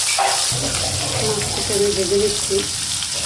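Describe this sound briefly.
Fish pieces, rubbed with salt and turmeric, frying in hot oil in a karai: a steady sizzle.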